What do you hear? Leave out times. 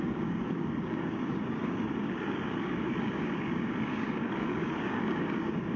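Steady rush of airflow over the onboard camera of an RC model plane gliding in to land.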